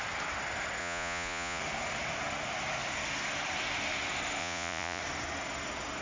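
Steady noise of highway traffic, cars and trucks passing on the road below, fading out near the end.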